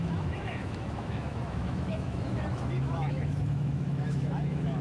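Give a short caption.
Car engines running steadily with a low, even note.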